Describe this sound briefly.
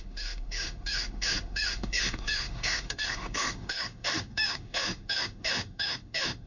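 Pioneer car CD stereo playing the opening of a new track through the freshly replaced dash speakers of a 2000 Chrysler Voyager.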